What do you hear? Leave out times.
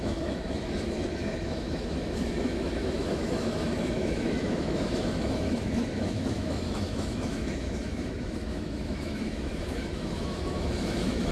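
Freight cars of a mixed manifest train (boxcars, tank cars, covered hoppers) rolling steadily past, a continuous loud rumble of steel wheels on rail.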